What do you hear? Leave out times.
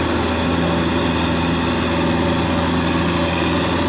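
Kubota M6040 tractor's diesel engine running steadily as it drives a Maschio rotary tiller through a flooded paddy.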